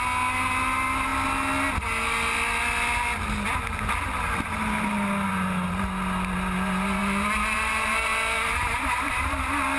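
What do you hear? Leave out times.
Aussie Racing Car's Yamaha 1.3-litre four-cylinder engine at race speed, heard from inside the car.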